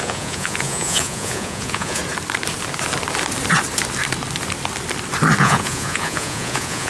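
A young German Shepherd puppy mouthing and tugging a fluffy toy, giving a few short dog noises over scattered small clicks and rustles. The loudest cluster of noises comes a little after halfway.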